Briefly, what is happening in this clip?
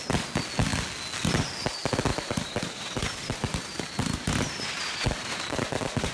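Fireworks fired from the ground at close range, going off in a dense run of sharp pops and crackles.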